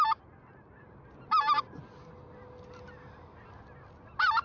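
Goose calls blown in short two-note yodels of the kind used to call specklebelly geese: three loud calls, one at the start, one about one and a half seconds in, and one near the end.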